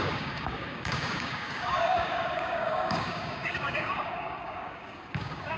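Volleyball being hit: sharp smacks of hands on the ball, a pair about half a second in and another near the end, ringing in a large echoing sports hall. Players call out between the hits, one long call around the middle.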